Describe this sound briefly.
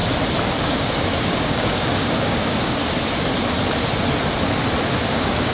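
Loud, steady rush of a fast whitewater mountain stream tumbling over rocks.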